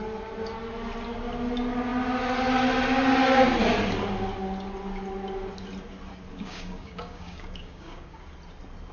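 Milk and egg yolk being stirred with a wooden spatula in a saucepan: a soft liquid swishing. Under it runs a steady humming tone with overtones that swells to its loudest about three to four seconds in, then fades to a faint low hum.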